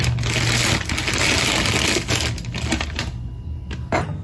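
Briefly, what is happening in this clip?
Kitchen handling sounds: rustling.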